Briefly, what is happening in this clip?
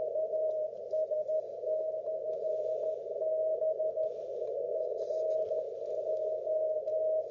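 Weak Morse code (CW) signal received on an ICOM IC-7300 transceiver through a 450 Hz filter and heard from a speaker: a keyed tone just above a narrow band of hiss. The signal wavers, with a little chirp.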